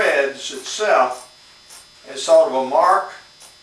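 A man's voice speaking indistinctly in two short phrases, one at the start and one near the middle; no other sound stands out.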